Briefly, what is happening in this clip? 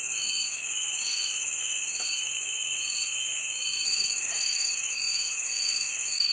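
Night chorus of crickets and other insects.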